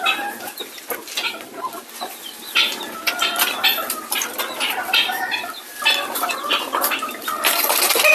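A rooster clucking as it hurries over stony ground, with scattered scuffs and crunches on the gravel. About seven and a half seconds in comes a louder rush of rustling and crunching.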